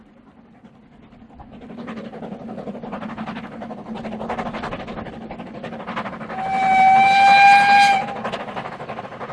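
Narrow-gauge steam locomotive working a train past, its exhaust beats growing louder from about one and a half seconds in. Near the middle comes one steam whistle blast of under two seconds, the loudest sound, after which the exhaust beats carry on.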